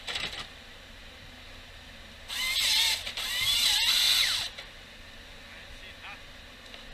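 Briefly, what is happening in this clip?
Timberjack 1470D forestry harvester at work.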